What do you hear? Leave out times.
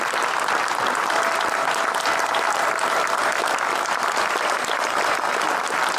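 Long, steady applause from a crowd, dense clapping that holds at an even level throughout.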